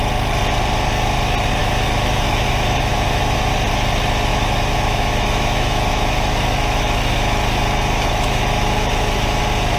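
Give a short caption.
Steady engine noise from a John Deere 3032E compact tractor working close to a log splitter's small gas engine.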